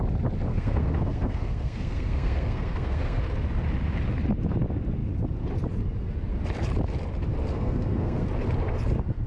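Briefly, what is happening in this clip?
Mountain bike ridden fast down a rough dirt-and-grass trail: wind buffeting the camera microphone, tyres on dirt, and the bike's frame and chain rattling and knocking over bumps.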